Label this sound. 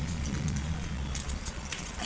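softball bat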